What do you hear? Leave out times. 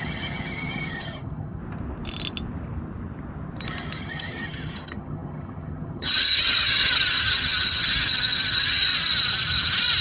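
Spinning reel's drag buzzing as a hooked pike pulls line off: two short runs, a few clicks.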